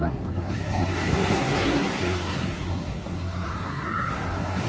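Small waves washing up onto a sandy beach, a steady hiss of surf.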